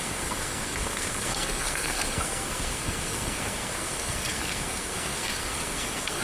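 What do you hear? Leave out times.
Kayak paddle strokes in river water: small splashes and drips as the blade dips, over a steady wash of water moving along the hull.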